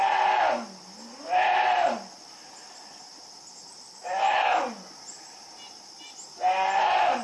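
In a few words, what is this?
black bear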